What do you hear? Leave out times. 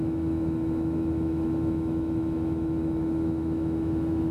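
Steady cabin drone of a Boeing 737-700 in flight, heard inside the cabin at a window seat by the wing: the CFM56-7B turbofan engines give a strong steady hum over an even rush of air noise, with no change in level.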